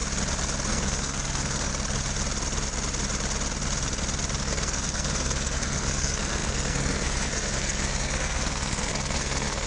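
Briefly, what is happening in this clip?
Eurocopter AS 550 C2 Fennec helicopter running on the ground with its main rotor turning: a steady high turbine whine over the rapid low beat of the rotor blades.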